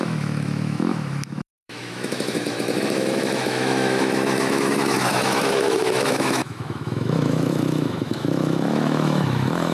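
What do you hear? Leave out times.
Dirt bike engines revving hard, pitch climbing and dropping as the riders work the throttle and shift. Several separate clips are spliced together.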